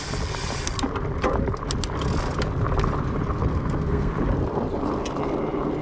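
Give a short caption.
Wind rushing over the microphone with the rumble and rattle of a Trek Farley 9.8 fat bike rolling over dirt trail.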